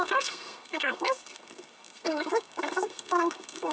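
An animal making a series of short, high-pitched whining cries, each a fraction of a second long, roughly one or two a second.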